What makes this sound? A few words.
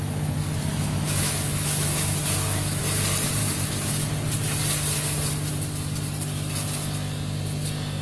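wood chipper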